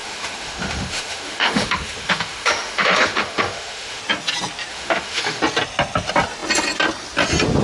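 Broken clay roof tiles being knocked and pried loose and pulled out: irregular sharp clinks and knocks of fired clay with some scraping, a few in quick clusters.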